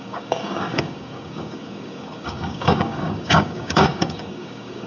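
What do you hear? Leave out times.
Scattered small clicks and knocks of a 3D printer's hot-end carriage and its cables being handled, with a few louder sharp snaps.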